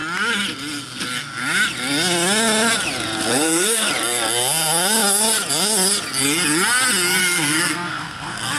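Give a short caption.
Small two-stroke engines of gas-powered 1/5-scale RC cars (HPI Baja type), several at once, revving up and down.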